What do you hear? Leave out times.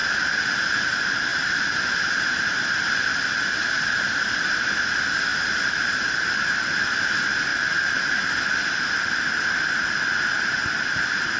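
River in flash flood, fast turbulent water churning below a bridge.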